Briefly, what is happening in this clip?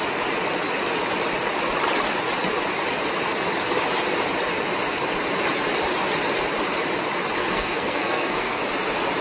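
Shallow, rocky mountain creek flowing: a steady rush of water.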